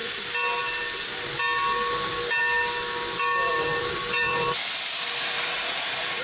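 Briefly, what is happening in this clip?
Steam locomotive standing under steam, hissing steadily.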